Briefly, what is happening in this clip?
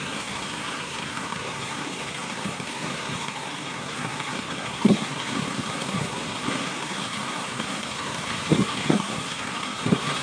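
VPM M16 gyroplane's engine and pusher propeller idling as the aircraft taxis.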